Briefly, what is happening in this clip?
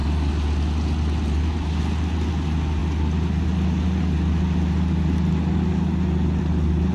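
Motor grader's diesel engine running steadily under load.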